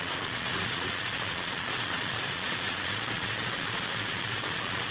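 Steady rain falling on wet pavement.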